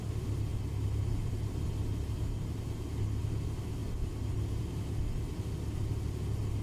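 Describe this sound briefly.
Toyota AE86 Trueno's 5-valve 4A-GE four-cylinder engine heard from inside the cabin while driving: a steady low drone and rumble.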